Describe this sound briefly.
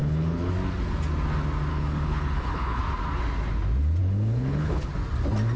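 BMW E36 drift car's engine revving hard over and over as the car is drifted.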